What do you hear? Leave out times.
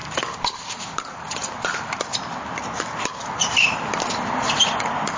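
Pickleball doubles rally: paddles striking the hollow plastic ball in sharp pocks at irregular spacing, with shoes scuffing and shuffling on the hard court.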